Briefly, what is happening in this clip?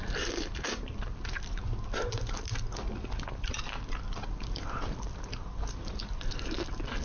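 Boiled crayfish shells being cracked and peeled apart by hand close to the microphone: irregular sharp cracks and wet snaps. Biting and chewing are mixed in.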